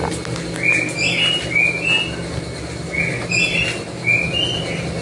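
A string of short, high chirps like small birds calling, roughly two a second, some rising and some falling, over a low steady hum.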